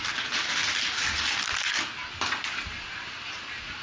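Foil trading-card pack crinkling as it is torn and worked open, the cards pulled out; loudest about halfway through, then a single click.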